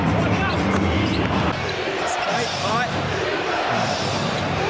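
Arena sound of a live basketball game: steady crowd noise with sneakers squeaking on the hardwood court in short, repeated chirps.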